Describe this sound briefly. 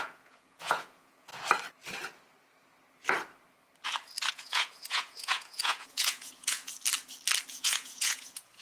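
Kitchen prep sounds: two long stretches of rustling.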